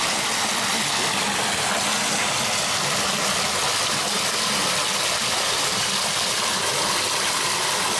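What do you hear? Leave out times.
Garden waterfall pouring from a rock into a shallow pond: a steady, unbroken rush and splash of falling water.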